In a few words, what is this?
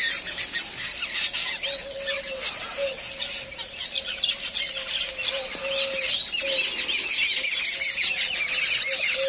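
birds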